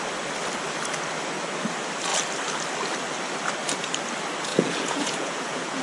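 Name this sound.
river water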